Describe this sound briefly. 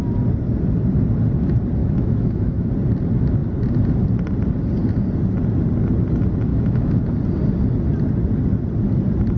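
Steady low cabin noise of an Airbus A340-300 on approach, its engines and the airflow over the airframe heard from a seat behind the wing.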